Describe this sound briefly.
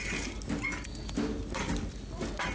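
Wood campfire crackling, the burning logs giving off irregular sharp pops and snaps.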